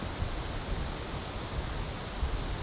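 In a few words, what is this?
stream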